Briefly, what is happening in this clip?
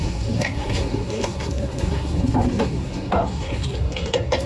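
Domestic pigeons cooing low in a loft.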